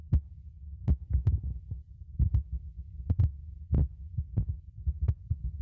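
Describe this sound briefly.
Low rumble on the recording phone's microphone, with a dozen or so sharp knocks scattered unevenly through it: handling or wind noise on the microphone.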